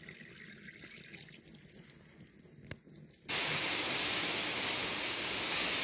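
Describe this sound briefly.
High-pressure washer spraying water across a wet poultry-house floor, a steady loud hiss.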